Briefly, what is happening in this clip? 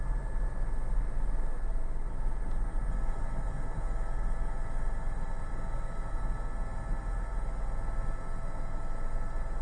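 Airbus EC130 helicopter heard from inside its cockpit, rotor turning and Safran turboshaft engine running: a steady deep rotor rumble under a high, thin turbine whine.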